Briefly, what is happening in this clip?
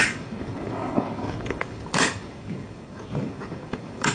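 Sharp clicks of wall switches being pressed.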